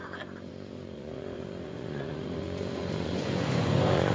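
A small engine running steadily, getting louder over the second half.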